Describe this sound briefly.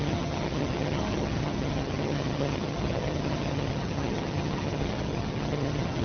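Grain cleaning and sieving machine running: a loud, steady rushing noise with a constant hum underneath.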